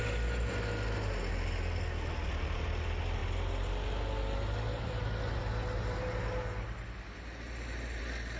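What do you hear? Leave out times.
Diesel engines of a dump truck and a small crawler bulldozer running steadily.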